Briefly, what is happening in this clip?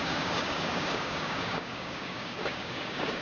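Passenger coaches of a train rolling past close by.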